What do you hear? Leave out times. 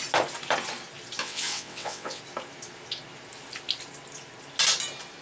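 Kitchen shears snipping and cracking through swimming crab shell.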